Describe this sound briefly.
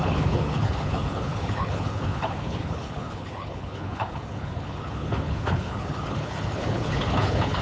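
Large Caterpillar 395 hydraulic excavator's diesel engine working under load, with a steady low rumble.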